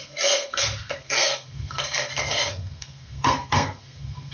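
Metal spoon scraping thick sweetened condensed milk out of a tin can into a plastic blender jar, in short rubbing strokes, with two sharp clicks about three and a half seconds in.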